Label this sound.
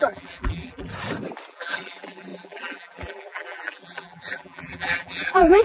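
handling noise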